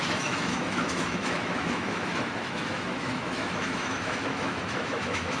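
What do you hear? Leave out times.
Gravel hopper wagons of a freight train rolling past, wheels running on the rails.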